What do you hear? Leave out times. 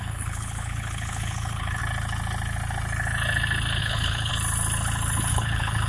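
Captain 250 DI mini tractor's diesel engine running steadily while it pulls a cultivator through the soil. It grows louder as the tractor approaches.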